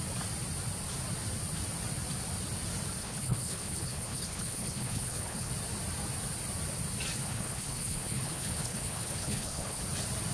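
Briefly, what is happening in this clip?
Steady high-pitched drone of forest insects, with a few faint clicks scattered through.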